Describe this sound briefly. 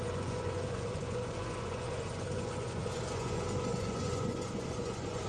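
İşbora tractor engine running steadily under load while pulling a mouldboard plough through dry sod.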